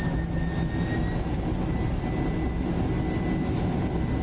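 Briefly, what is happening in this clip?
Boeing 747-400's General Electric CF6-80C2 turbofans heard from inside the cabin, spooling up to takeoff thrust.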